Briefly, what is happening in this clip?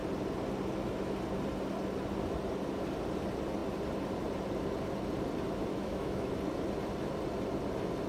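Steady hum of an idling engine with a constant low tone.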